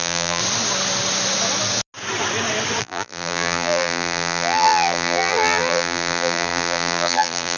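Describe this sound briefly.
Waterfall water rushing and splashing over rocks, a steady loud roar.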